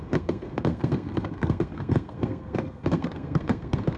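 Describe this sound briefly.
Fireworks going off in quick succession.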